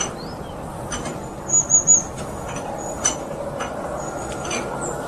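A CR3032 lithium coin cell crackling and popping as it is heated on a soldering iron tip. It gives irregular sharp clicks, the loudest a quick run of three about two seconds in, with another clear pop a little after three seconds.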